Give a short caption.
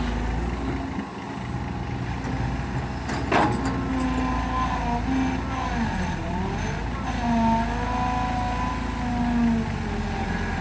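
Hydraulic excavator's diesel engine running under load as the machine swings and digs, with a hydraulic whine that rises and falls in pitch. Several sharp clunks of the bucket and soil.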